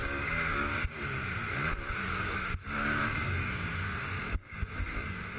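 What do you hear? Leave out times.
Motocross bike engine revving up and down as it is ridden hard on a dirt track, heard through a helmet-mounted camera with wind noise.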